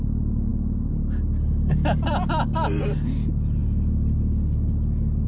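Car driving at a steady speed: a constant low engine and road drone with no change in pitch, with a short stretch of a voice about two seconds in.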